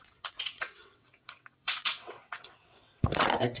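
Scattered light clicks and rustles of small plastic toy figures being handled, then a loud burst of rubbing and bumping on the phone's microphone near the end as the phone is picked up, just before a spoken word.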